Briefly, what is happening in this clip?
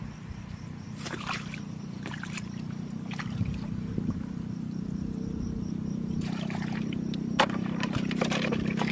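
Hands sloshing and squelching through shallow muddy water while groping in the mud for fish.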